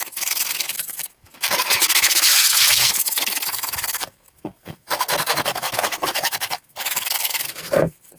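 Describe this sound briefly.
Sandpaper rubbed by hand over the plastic covers of a Honda Dio scooter, the fan shroud and a round engine cover, in short scratchy back-and-forth strokes.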